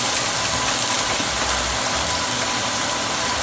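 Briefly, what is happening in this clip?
Leeks frying in a large pan on a gas burner, a steady soft sizzle.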